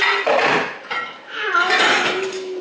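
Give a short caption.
Kitchen crockery and cutlery clinking and clattering in about four bursts: mugs, a glass jug and a spoon being handled on the bench.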